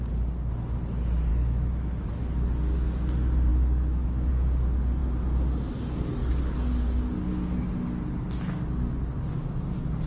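Steady low rumble of distant road traffic, heaviest in the first half, with a faint engine hum in the second half.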